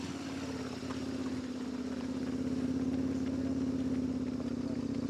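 A motor vehicle's engine running steadily at low speed, getting slightly louder, with a fast, even pulse to its hum.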